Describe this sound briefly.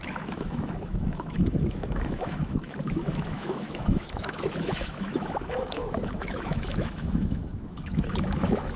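Water sloshing and splashing around a small boat, with irregular knocks and clatters throughout.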